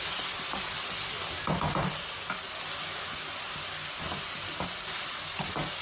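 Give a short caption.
Chopped onions, tomatoes and green chilies with ginger garlic paste sizzling in hot oil in a nonstick kadai, stirred and scraped with a wooden spatula and pressed with a metal masher. Sharp knocks of the utensils on the pan.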